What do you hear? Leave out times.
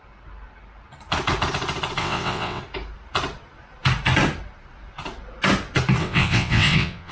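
Typing on a computer keyboard: a few single key clicks.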